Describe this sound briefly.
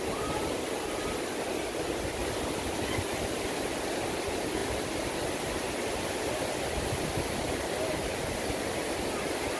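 Fast river rushing over rocks: a steady, unbroken wash of white water.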